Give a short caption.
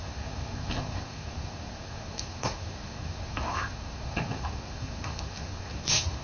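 K'nex plastic connectors and rods clicking as they are handled and snapped together, scattered sharp clicks with quiet gaps between them.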